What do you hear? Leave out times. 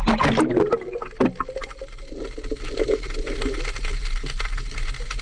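Water gurgling and sloshing over a steady low rumble.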